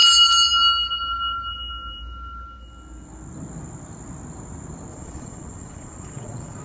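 A cymbal on a drum kit struck once, sharp, then ringing out in several clear tones that fade over about three seconds. After that, a steady high insect drone over faint outdoor background noise.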